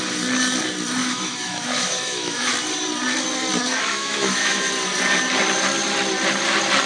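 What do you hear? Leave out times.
Radio-control model helicopter flying aerobatics, its motor and rotor pitch repeatedly rising and falling as it manoeuvres.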